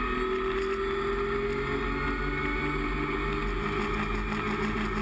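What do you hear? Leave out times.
Datsun 260Z race car's straight-six engine pulling hard, heard from inside the cockpit, its pitch climbing steadily.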